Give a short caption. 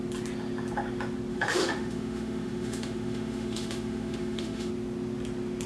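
Small clicks and taps of a cosmetic compact and makeup brush being handled and opened.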